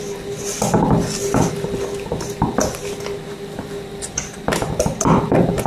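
Wire whisk stirring thick cake batter in a stainless steel bowl, the metal wires clinking and knocking against the bowl at irregular intervals. The knocks come thickest and loudest near the end.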